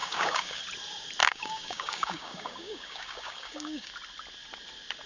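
Shallow river water splashing and trickling as hands work through it gathering freshwater mussels, with a couple of sharp knocks in the first second and a half, over a steady high insect drone.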